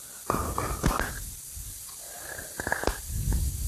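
Mostly quiet, with a couple of short sharp clicks, one about a second in and one about three seconds in, and a faint low rumble near the end.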